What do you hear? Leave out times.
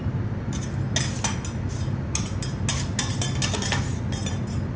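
Metal kitchen utensils clinking against steel cookware and a plate at a teppanyaki griddle: a few scattered clinks.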